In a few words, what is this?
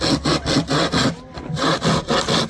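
hand saw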